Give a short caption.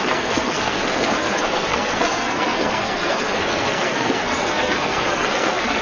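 Steady rush of a fast-flowing river: an even wash of running water that keeps on without pauses or changes.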